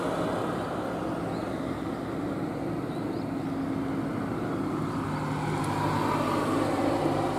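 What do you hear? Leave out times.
Road traffic: cars passing the stop one after another, each swelling and fading with a low engine hum and tyre noise, about three passes.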